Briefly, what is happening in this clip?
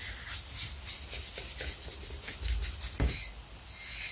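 Wet bristle brush scrubbing tannin rust remover onto a cast iron mortar.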